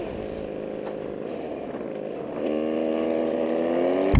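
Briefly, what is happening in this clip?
Honda Magna V4 motorcycle engine running at road speed, with wind rushing over the microphone.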